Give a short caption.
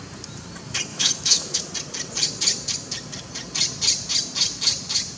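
Baby macaque squealing in distress.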